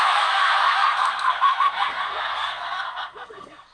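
Loud laughter that starts suddenly and fades out over about three seconds.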